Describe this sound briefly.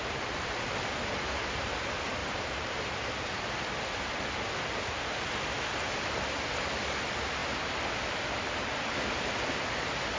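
Steady, even rushing of sea surf, without single waves standing out.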